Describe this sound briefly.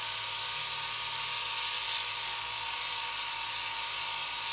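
Electric sheep-shearing handpiece, driven from an overhead shearing plant, running steadily as it cuts through a sheep's fleece: a constant mechanical whine over a loud high hiss.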